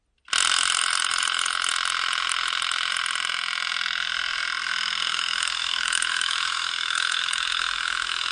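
Cordless impact wrench hammering continuously, starting about half a second in, as it breaks loose a suspension bolt torqued to 173 lb-ft.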